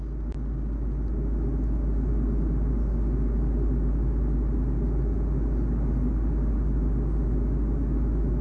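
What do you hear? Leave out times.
Steady low rumble of an Airbus A330-200 airliner, engine and airflow noise as heard in the cabin.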